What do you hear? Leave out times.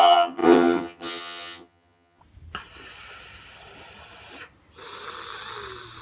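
A woman's pained vocal reactions to onion fumes stinging her eyes and nose.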